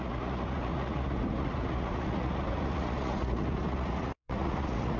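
Fast-flowing muddy floodwater rushing in a steady, dense noise. It cuts out completely for a split second about three-quarters of the way through, then carries on the same.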